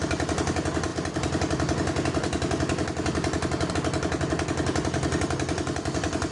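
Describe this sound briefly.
Engine of a concrete mixer running steadily, with a rapid, even chugging and a constant hum.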